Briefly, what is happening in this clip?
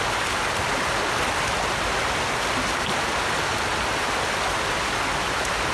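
A rocky creek runs steadily.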